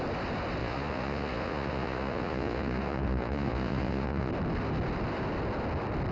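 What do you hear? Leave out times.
Loud, steady wind rush buffeting the microphone of a camera carried by a skier moving downhill.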